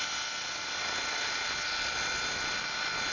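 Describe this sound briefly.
K40 CO2 laser cutter running as it cuts: a steady whirring hiss with several steady high-pitched whining tones.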